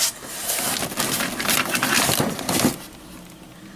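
Power cords and plastic AC adapters rustling and knocking together in a cardboard box as a hand rummages through them, for about three seconds, then quieter.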